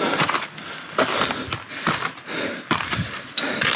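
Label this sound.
footsteps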